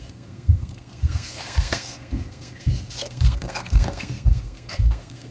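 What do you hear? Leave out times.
Paper pages of a large-format book being turned and smoothed by hand: repeated rustles and swishes of paper sliding.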